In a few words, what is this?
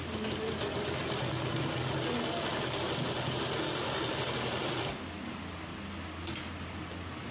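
sewing machine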